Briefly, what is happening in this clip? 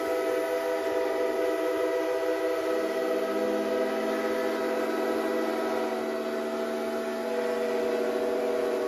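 Many steam traction engine whistles blowing at once in a dense chord of overlapping steady tones.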